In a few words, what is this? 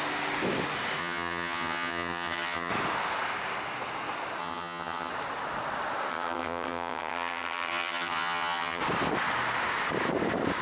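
crossing bell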